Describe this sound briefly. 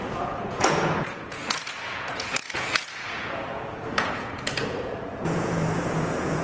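A few faint, sharp clicks and knocks from hand-tool work on the wheels' lug nuts as the wheels are remounted.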